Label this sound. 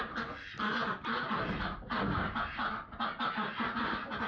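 birds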